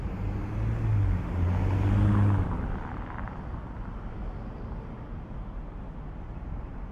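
A motor vehicle goes by close at hand, its engine note climbing slightly and loudest about two seconds in, then cutting away to a steady low hum of distant traffic.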